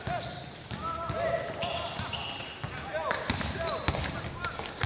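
Background chatter of several people, with scattered single thuds of basketballs bouncing on a hard floor.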